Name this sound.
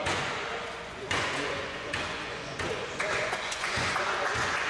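referee whistle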